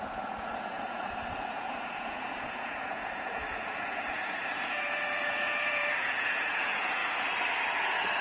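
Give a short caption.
Small live-steam garden-railway locomotive running past with its train of log wagons and a caboose: a steady steam hiss over the rolling rumble and clatter of small wheels on the rails.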